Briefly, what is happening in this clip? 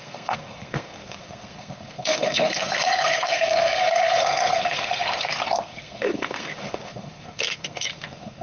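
Steel camp cookware being handled on a wood-burning stove top: sharp metal clinks and knocks from the pot, lid and mug while tea water is made.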